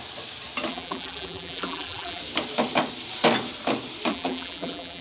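Chicken kebab pieces in Manchurian sauce sizzling in a kadai over a high flame while a spoon stirs them, with a string of clinks and scrapes of the spoon against the pan that come more often in the second half.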